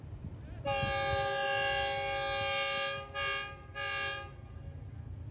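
Diesel locomotive's multi-tone air horn sounding as the train approaches, warning people crossing the track: one long blast of about two seconds, then two short blasts, over a low steady rumble.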